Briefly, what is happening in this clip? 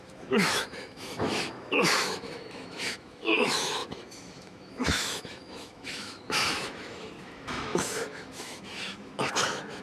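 A man breathing hard with effort through a set of dumbbell reps.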